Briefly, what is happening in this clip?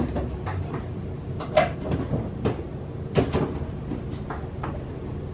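Scattered light knocks and clicks of someone handling things in a kitchen.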